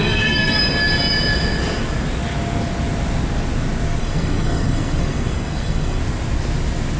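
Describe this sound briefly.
Moscow Metro train running through the station.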